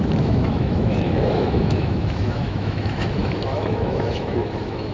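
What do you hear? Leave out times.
Busy chairlift loading area: a high-speed detachable chairlift running.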